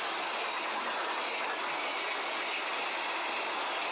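Freight train cars rolling past at speed: steady, loud noise of steel wheels running on the rails.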